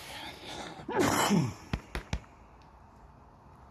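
A man sneezes once, about a second in, with a loud burst that falls in pitch. Three short sharp clicks follow within a second.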